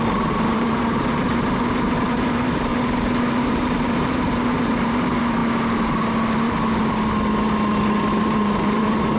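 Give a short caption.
Mini ROK race kart's 60cc two-stroke engine running at racing speed, heard onboard.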